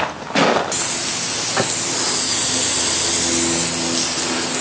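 Garden hose spray nozzle misting water over a paver floor: a steady hiss that starts about a second in, after two short knocks. The water is wetting the dry-pour concrete base beneath the pavers so that it sets.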